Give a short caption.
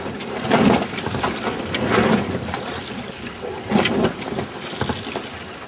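Water washing and sloshing against a small sailboat's hull as it runs slowly downwind in an old swell, with a few louder surges of wash.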